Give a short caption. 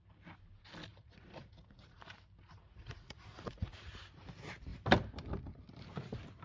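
Scattered handling knocks, taps and scrapes.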